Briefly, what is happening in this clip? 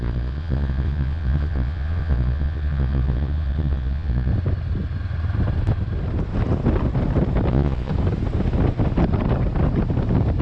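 Honda CB500X parallel-twin engine running steadily while riding, with wind rushing over the microphone.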